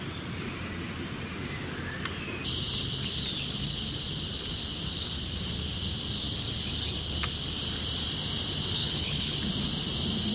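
Rainforest insects calling: a steady, faint high-pitched drone, joined about two seconds in by a much louder pulsing, shrill insect chorus that cuts off suddenly near the end.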